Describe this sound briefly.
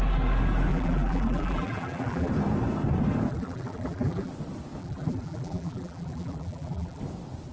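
Recorded thunderstorm: a deep rumble of thunder with rain hiss, fading steadily.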